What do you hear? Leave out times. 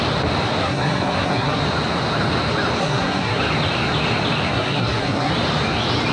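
Outdoor ambience by the bayou.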